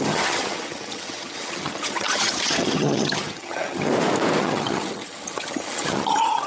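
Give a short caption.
Shallow water splashing and sloshing as a small pike is lifted from the margin by hand, in several swells.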